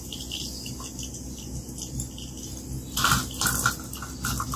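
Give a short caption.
Chopped aromatics dropped into hot oil in an aluminium wok.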